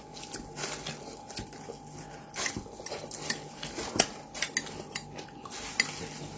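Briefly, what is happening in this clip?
Metal spoon clinking and scraping against a glass jar as it scoops out a thick spread, in irregular short clicks, over a faint steady hum.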